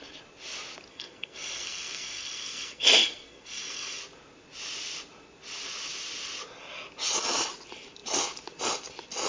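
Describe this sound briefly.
A person slurping hot instant cup noodles.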